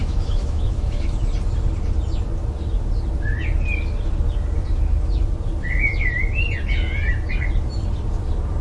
A breezy day in rural South Yorkshire. Blackbird singing on the top of a hedge but recorded this from inside our garage, hoping to be out of the wind. A passing car didn't help before the bird flew away. Sparrows in the background.